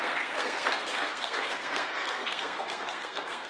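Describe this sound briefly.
Audience applauding.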